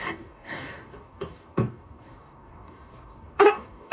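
Soft breathy noises and a single light tap, then a young child's short, high-pitched vocal sounds near the end.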